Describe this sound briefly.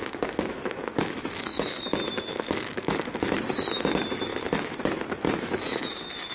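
Fireworks going off: a dense, irregular run of sharp bangs over constant crackling.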